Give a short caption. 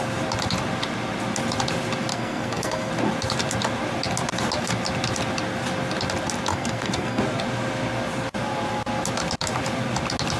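Typing on a computer keyboard: irregular runs of quick key clicks with short pauses between them, over a faint steady hum.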